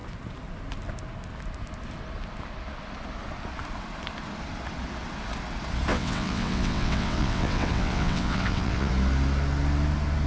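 Road traffic noise, with a motor vehicle's engine running close by from about five and a half seconds in and growing louder.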